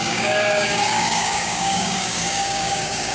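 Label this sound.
sheep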